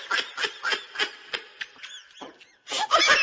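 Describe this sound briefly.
High-pitched, rapid laughter in three bursts.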